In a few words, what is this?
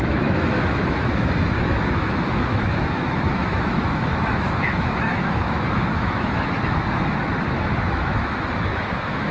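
ocean waves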